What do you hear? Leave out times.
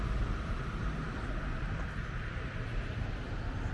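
Outdoor town-street ambience: a steady low rumble with a hiss over it, typical of nearby traffic.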